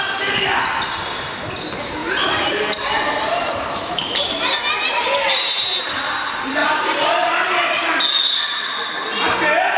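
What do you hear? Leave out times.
A handball bouncing and being played on a sports-hall floor, with repeated sharp thuds, and high voices calling across the court, all ringing in a large, echoing hall.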